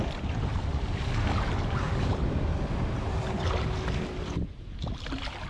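Wind buffeting the microphone over water splashing as a hooked striped bass thrashes at the surface beside the boat.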